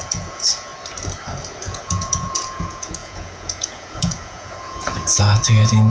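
Computer keyboard typing, with keystrokes clicking at an irregular pace. A man's voice starts talking near the end.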